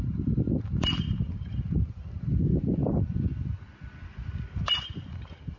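Two cracks of a baseball bat hitting balls in batting practice, almost four seconds apart, each with a brief ringing ping.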